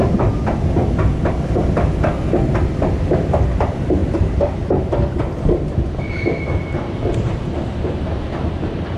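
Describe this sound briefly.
Escalator running: a steady low rumble.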